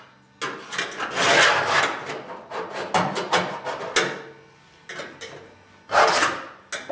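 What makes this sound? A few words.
scribe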